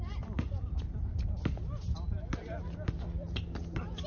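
Basketball bouncing on a concrete court: a few sharp, irregularly spaced bounces, the loudest about half a second in, with distant players' voices behind.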